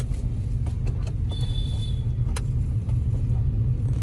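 Steady low rumble of a car's engine and road noise, heard from inside the cabin while driving, with a few faint clicks.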